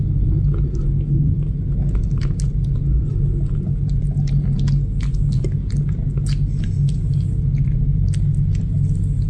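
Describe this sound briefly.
Kitten chewing and licking food from fingertips, with many small wet clicks, over a steady low purr.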